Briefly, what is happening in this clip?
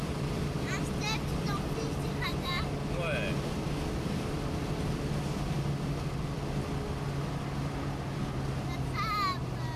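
Peugeot 405 Mi16's 16-valve four-cylinder engine heard from inside the cabin while cruising on a highway, over steady tyre and wind noise.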